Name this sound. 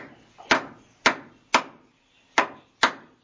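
hammer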